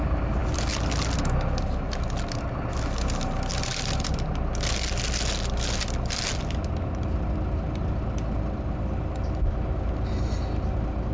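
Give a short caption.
Cabin sound of a moving city transit vehicle.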